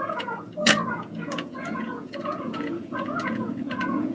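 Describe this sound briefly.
Scattered clicks and light knocks of plastic and metal parts on a game console's mainboard being handled and pressed into place.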